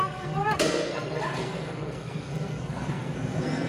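Indistinct voices over a steady low hum, with one sharp click about three-quarters of a second in.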